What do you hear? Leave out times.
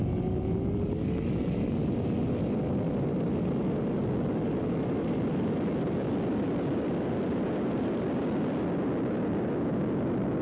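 LMR Corvette's twin-turbo iron-block 427 V8 at full throttle on a high-speed pass, heard from a camera mounted on the car's body under heavy wind rush.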